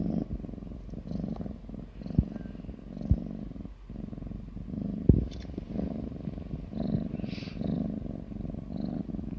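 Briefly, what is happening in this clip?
Young tabby cat purring steadily at close range: a low rhythmic rumble with a few short breaks, and a few sharp ticks over it.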